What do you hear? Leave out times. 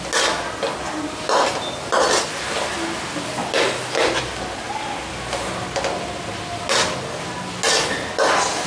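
A metal spatula scraping and clanking against a metal wok while beef is stir-fried, about a dozen sharp clanks at uneven intervals, over a faint steady sizzle of the meat frying.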